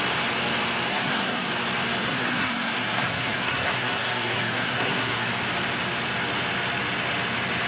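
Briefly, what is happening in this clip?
A tractor engine runs at a steady speed, driving a Bush Hog TD1500 batwing turf mower.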